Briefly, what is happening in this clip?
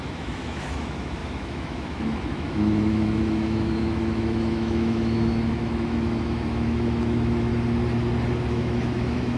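A steady engine hum at an airport: a low drone with a higher tone that climbs slowly in pitch.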